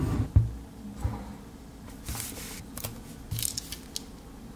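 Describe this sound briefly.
Handling of a Victorinox Swiss Army knife.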